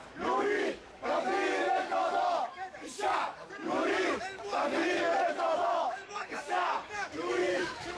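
A crowd of protesters chanting slogans in Arabic in unison, many voices shouting short repeated phrases with brief breaks between them.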